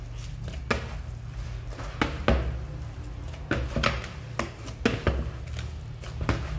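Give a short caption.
Hands kneading pizza dough in a bowl.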